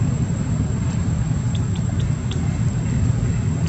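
Steady low rumble of outdoor background noise, with a constant high-pitched whine and a few light ticks around the middle.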